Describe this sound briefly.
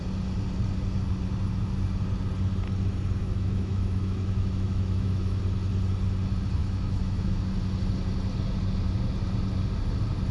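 The Pratt & Whitney PT6A turboprop of an amphibious Cessna 208 Caravan running at takeoff power, heard from inside the cabin: a loud, steady low propeller drone with a thin high whine above it.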